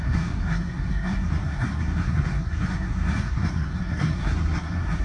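Live rock drum solo on a large double-bass-drum kit: fast, unbroken drumming led by heavy bass drum strokes, with cymbals ringing above.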